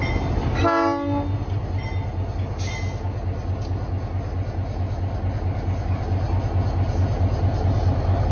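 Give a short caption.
Diesel switcher locomotive drawing slowly up to a station platform with a steady low engine rumble that grows as it nears.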